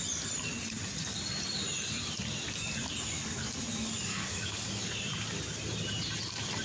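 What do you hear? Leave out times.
Footsteps and splashing through wet grass and shallow puddles, with scattered clicks and rustles.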